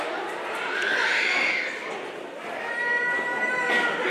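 A child's voice through the hall's microphone: a drawn-out cry that rises and falls about a second in, then a long, steady high-pitched call near the end.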